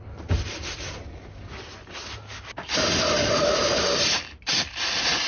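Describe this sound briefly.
A paper shop towel rubbed over wet sandpaper.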